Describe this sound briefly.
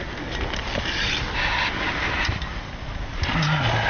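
Wind rumbling on the microphone.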